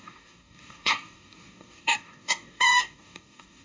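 Puppy vocalising during tug play. There is one sharp yip about a second in, then three short high-pitched squeaky yelps, the last one longer and wavering.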